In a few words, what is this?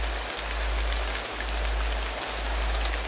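rain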